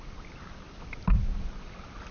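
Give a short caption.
Water lapping and slapping against the polyethylene hull of a Wilderness Systems Pungo 140 kayak moving through choppy water, over a steady low rumble.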